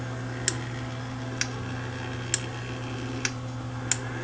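Automatic pet feeder's dispensing mechanism advancing after the feed button is pressed: five light, sharp clicks roughly a second apart, over a faint steady low hum.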